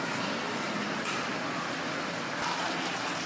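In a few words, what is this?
deep fryer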